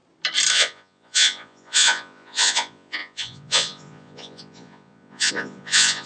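Hand ratcheting wrench clicking in short strokes as it tightens the mounting nuts of a roller fairlead, about one stroke every half second with a pause in the middle.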